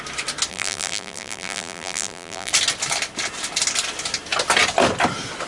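Small irregular clicks and rustling of hands handling small workshop parts while picking out a tiny needle roller bearing, with a louder clatter about four and a half seconds in.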